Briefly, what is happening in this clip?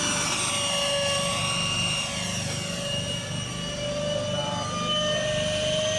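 Freewing Eurofighter RC jet's twin electric ducted fans whining at high throttle through the takeoff run and climb-out.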